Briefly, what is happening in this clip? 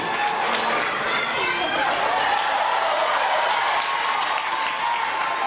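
Arena announcer talking over the loudspeakers, his words hard to make out, with a crowd clapping and cheering underneath.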